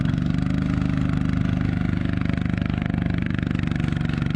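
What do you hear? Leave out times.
Two-wheel walking tractor's single-cylinder diesel engine running hard while it hauls a loaded rice-sack trailer through mud.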